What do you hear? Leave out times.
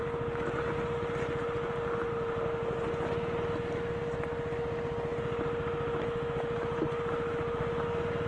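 Royal Enfield Himalayan's single-cylinder engine running as the bike is ridden slowly, with a steady whine over the rumble.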